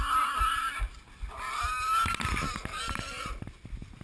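Wild boar squealing in two long high-pitched squeals while pinned by the dogs and hunters: distress cries of a caught pig. Sharp crackles of brush and scuffling break in about two and three seconds in.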